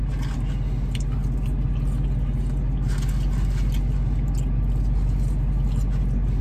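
Steady low hum of a parked car idling, heard from inside the cabin, with faint chewing and small mouth clicks over it.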